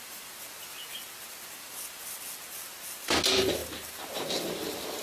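A PSE compound bow shot: a sharp crack of the string's release about three and a half seconds in, then a second crack a split second later as the arrow strikes the red hartebeest at about 17 yards. A softer clatter follows for about a second as the hit hartebeest bolts.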